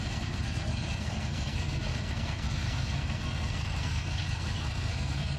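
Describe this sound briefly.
Box Chevy Caprice's engine running steadily at low speed as the car rolls slowly along, with a heavy low exhaust note.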